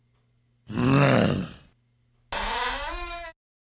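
A deep, growling grunt about a second in, its pitch rising and then falling, followed by a shorter, higher-pitched vocal sound about two and a half seconds in.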